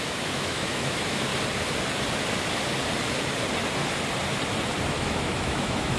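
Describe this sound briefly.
Small waterfall below a mill pond, running high and fast after heavy rain, with whitewater rushing and splashing over rocks in a loud, steady rush.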